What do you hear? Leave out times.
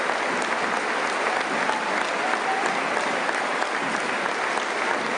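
Large football stadium crowd applauding, a steady dense clatter of many hands clapping, with a few voices briefly rising out of it.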